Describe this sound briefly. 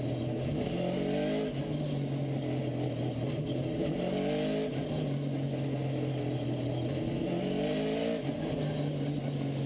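Short-track stock car's V8 engine at racing speed, heard close to the rear bumper: the pitch holds.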